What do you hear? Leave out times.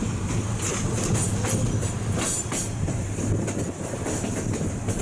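Passenger train coach running on the rails, heard at an open window.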